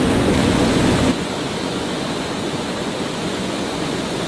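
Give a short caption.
Steady drone of a turboprop transport aircraft's engines and rushing air, heard from inside the cabin.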